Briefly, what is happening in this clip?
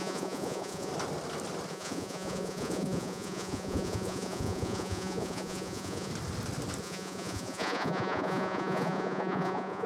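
Thunderstorm: rain falling with repeated rolling rumbles of thunder.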